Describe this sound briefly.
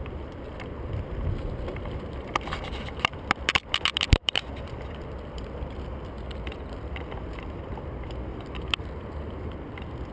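Merida Matts TFS 800-D mountain bike rolling over a rough dirt and gravel trail: a steady rumble of tyres and rattling bike parts.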